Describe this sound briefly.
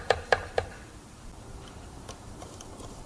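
Hand-wiring sounds at a transformer's screw-terminal block.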